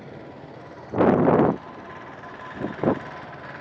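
Steady roadside background noise, with a short burst of rushing noise about a second in and fainter ones near three seconds.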